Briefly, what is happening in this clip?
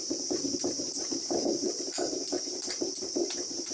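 Wooden spoon stirring and mashing sauce in a clay pot, faint quick scrapes and soft taps of the spoon against the pot, breaking up lumps in the sauce.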